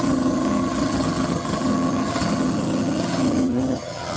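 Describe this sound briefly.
Dirt bike engine under way, its pitch climbing as the rider accelerates and dropping briefly at each gear change.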